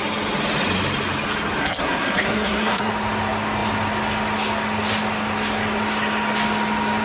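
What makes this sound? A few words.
lathe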